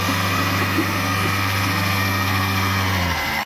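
Diesel engine of a 2006 LTI TXII London taxi idling steadily while blowing thick white exhaust smoke, with a faint click about a second in. The pitch dips slightly near the end before the sound cuts off abruptly.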